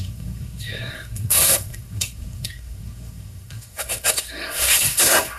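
Fret slot cleaning tool, a small saw-like blade, scraping out a fret slot in a pearloid fretboard with a few short, faint strokes. The strongest strokes come about one and a half seconds in and near the end.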